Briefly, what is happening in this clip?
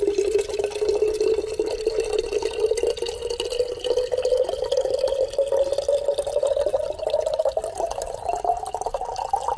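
Water pouring into a container, its ringing pitch rising steadily as the container fills.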